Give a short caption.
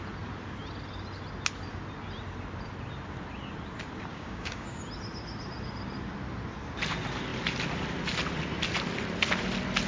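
Steady outdoor background of distant road traffic, with short bird chirps scattered through it and a few sharp clicks.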